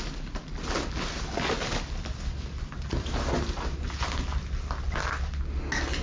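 Footsteps walking at an even pace, a short step sound roughly once a second.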